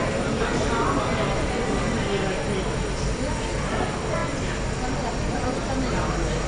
Köln, Schokoladenmuseum / chocolate museum, chocolate production for tourists, people waiting for sweets
(Sony PCM D50, Primo EM172)